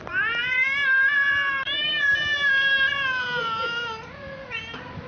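Angry cat yowling in a fight standoff: one long drawn-out yowl that rises and wavers in pitch, then a shorter call near the end, cut off suddenly.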